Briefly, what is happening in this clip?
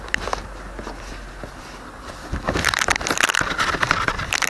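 Keychain camera's microphone on a cardboard airplane.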